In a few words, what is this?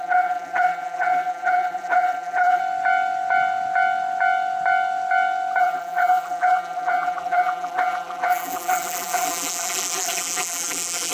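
freight train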